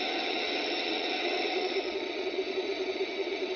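Lionel SD70ACe model locomotive's onboard speaker playing its diesel engine sound, a steady running noise, with a steady tone joining in about one and a half seconds in.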